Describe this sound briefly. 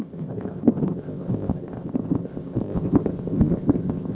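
Muffled underwater ambience: a low, uneven rumble with gurgling water movement.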